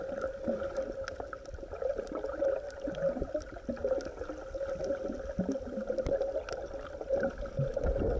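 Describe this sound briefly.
Water gurgling and bubbling over a steady hum.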